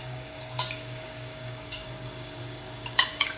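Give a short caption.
Metal screw-on canning lids and glass jars clinking as they are handled.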